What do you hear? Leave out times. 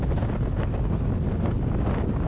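Heavy wind buffeting the microphone over a steady low rumble of a vehicle on the move, with constant crackling gusts.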